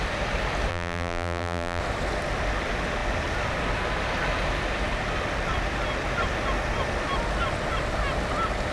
near dam, Melje, Maribor, Slovenia - moon rising above the canal
water flux, river gulls, dam, distant traffic
18 August 2013, 19:52